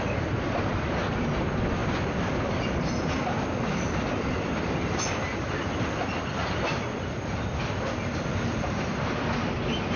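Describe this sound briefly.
Loaded tank wagons of a freight train rolling past close by, a steady rumble of wheels on rail with occasional sharp knocks over rail joints.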